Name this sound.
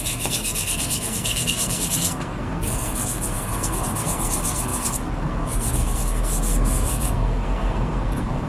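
charcoal drawing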